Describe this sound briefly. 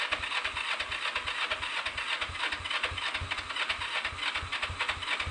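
Kawasaki EN450 (454 LTD) parallel-twin engine being turned over by its electric starter with the choke on, in six separate bursts of steady, evenly pulsed cranking. It does not catch: this is a hard cold start after the rusty carburetors were cleaned and rebuilt.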